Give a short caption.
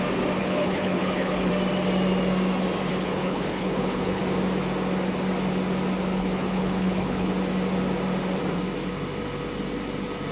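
Madrid Metro series 7000 train pulling in and coming to a stop.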